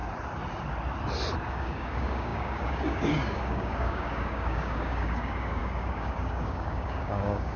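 Steady road traffic noise from cars passing on the street alongside, a low continuous rumble.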